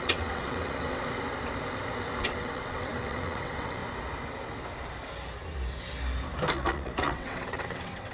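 JCB crawler excavator working, its diesel engine running steadily with a low rumble. About six and a half seconds in, a quick cluster of sharp knocks as the bucket is lowered to dig into the sand.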